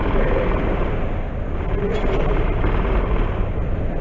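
A steady low rumble with people's voices mixed in.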